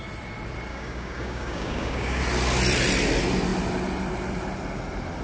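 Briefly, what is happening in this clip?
Highway traffic passing close by.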